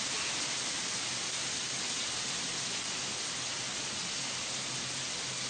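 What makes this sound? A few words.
rain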